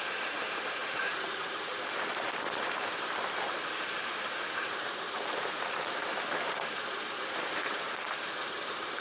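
2006 Honda Ridgeline's 3.5-litre V6 idling steadily while the front wheels are steered at a standstill on its freshly replaced power steering pump, with a few light clicks and knocks scattered through.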